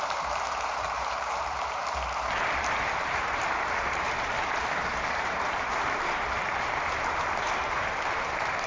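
Audience applauding steadily, the applause getting louder about two seconds in.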